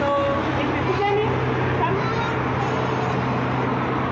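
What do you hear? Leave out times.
Steady rumble of road traffic from a busy road below, with a constant low hum running through it and faint voices over it.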